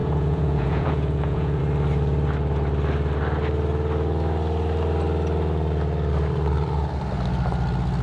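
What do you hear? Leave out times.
Volkswagen Vanagon Westfalia van's engine running at low, fairly steady revs as it crawls up a rocky dirt trail, with a few sharp clicks of stones under the tyres.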